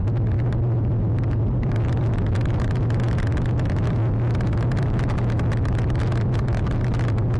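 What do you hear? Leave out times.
Loud wind buffeting and rattling on a camera carried at speed down a rough downhill singletrail, with a deep steady rumble underneath.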